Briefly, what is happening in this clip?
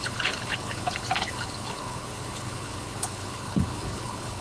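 Liquid being poured or dribbled into a cup in a quick run of small trickling clicks.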